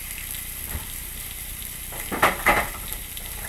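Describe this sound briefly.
Steaks sizzling steadily on a hot ridged cast iron grill pan, with their marinade and steak sauce frying on the iron.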